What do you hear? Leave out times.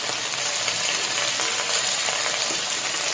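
Tomato and spice masala frying in hot oil in a kadai: a steady sizzle with small crackles.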